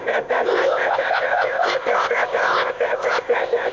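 Unbroken high-pitched laughter: rapid, even 'ha' pulses, about five a second, held without a pause for breath.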